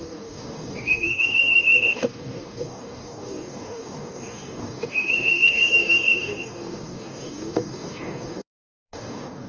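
Tufted titmouse singing two whistled phrases a few seconds apart, each a quick run of repeated notes lasting about a second, over a steady faint hiss.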